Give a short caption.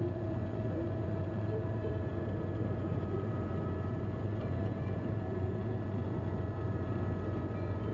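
Helicopter in flight heard from inside the passenger cabin: a steady drone of engine and rotor, with a low hum and a few steady whining tones over it.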